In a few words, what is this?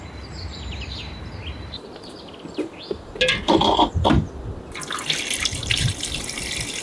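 water tap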